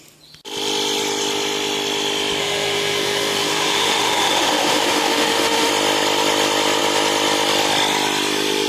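Portable electric tyre inflator running steadily while pumping up a van tyre. It starts about half a second in and grows a little louder in the middle.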